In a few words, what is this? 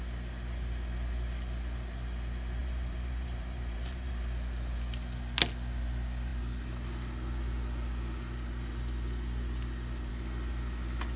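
machine hum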